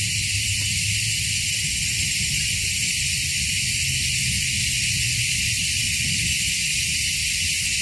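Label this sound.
insects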